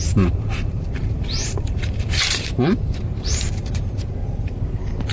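Pomelo segments being pulled apart and peeled by hand, the pith and membrane tearing in short crackles and clicks, one louder tear nearly three seconds in. A steady low rumble runs underneath.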